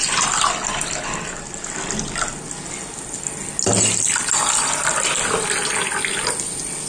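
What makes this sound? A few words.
pouring water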